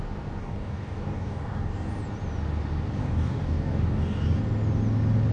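Steady low hum, slowly growing louder, with a few faint high chirping glides.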